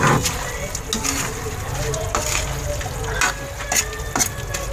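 A metal spoon scrapes and clanks against a steel wok as dried anchovies sautéed with tomato and shrimp paste are stirred, with about six sharp knocks at irregular intervals over a low, steady sizzle.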